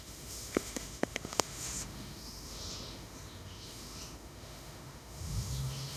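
Cats eating wet food from a clay dish and a plastic tub: a sharp knock at the start, then a quick run of clicks and taps over the next two seconds. Faint bird chirps sound behind, and a low hum comes in near the end.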